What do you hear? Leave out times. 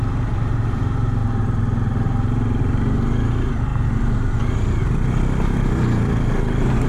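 Bajaj Dominar 400's single-cylinder engine running steadily as the motorcycle is ridden along.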